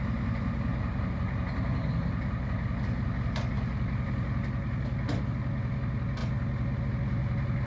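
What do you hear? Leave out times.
A truck engine idles steadily.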